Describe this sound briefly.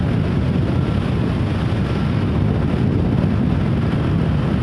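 Steady outdoor background rumble and hiss with a faint high steady whine.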